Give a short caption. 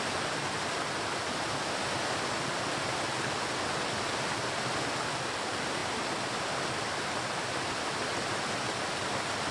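Waterfall: the steady rush of falling water, an even hiss with no breaks or changes.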